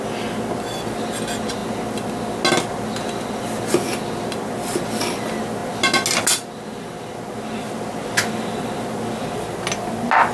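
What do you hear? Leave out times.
Tableware being handled and set down on a wooden counter: scattered sharp clicks and knocks of ceramic dishes.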